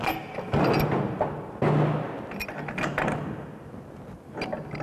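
Metal clanks, knocks and scraping from pipe fittings and tools being handled at a water pump's outlet connection, several sharp knocks in quick succession with rasping in between.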